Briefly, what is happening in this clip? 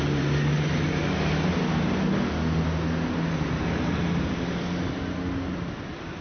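Container freight train rolling away on the rails, its wagons' wheels rumbling and clattering with a low steady hum.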